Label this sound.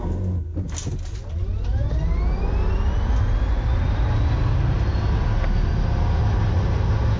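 electric car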